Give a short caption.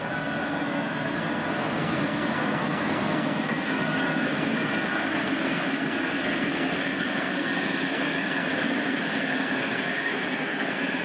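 Electric locomotive-hauled passenger train approaching and rolling past.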